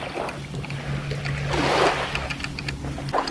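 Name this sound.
waves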